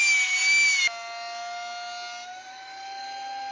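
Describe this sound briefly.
DeWalt benchtop thickness planer running with a steady high whine as a warped board on a planer sled passes through, its cutter head taking the high spots off the top face.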